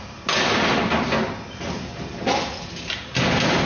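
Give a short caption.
Knocks and thumps on a sheet-metal battery tray panel as it is worked tight into position in a car's engine bay: about five sharp hits.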